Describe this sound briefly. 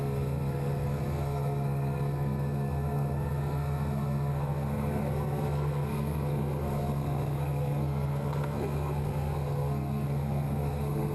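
Yamaha 9.9 hp two-stroke twin-cylinder kicker outboard running steadily at wide open throttle, pushing a loaded 17-foot boat at about 5 mph.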